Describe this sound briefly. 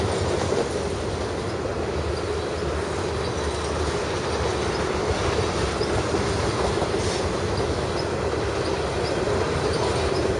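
Loaded crude-oil tank cars of a freight train rolling past steadily, their wheels clattering over the rail joints, with a steady mid-pitched whine from the wheels running under the rumble.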